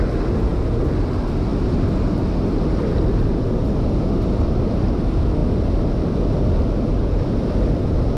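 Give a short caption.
Loud, steady rush of water pouring out of a concrete dam outlet into a reservoir.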